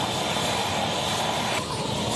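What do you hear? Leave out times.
Large handheld gas burner torch running with a steady rushing flame, heating a pot of potato strips and sausage.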